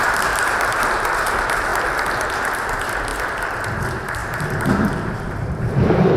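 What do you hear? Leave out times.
Audience applauding.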